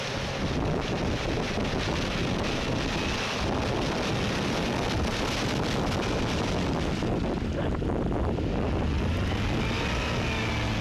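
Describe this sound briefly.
Jeep Cherokee's engine revving hard as it ploughs through deep mud, with mud and water splashing against the body.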